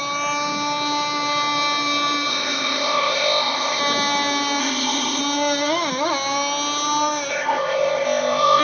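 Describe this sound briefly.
An RC speedboat's QD Pioneer 26 two-stroke gas engine running at speed with a steady high note.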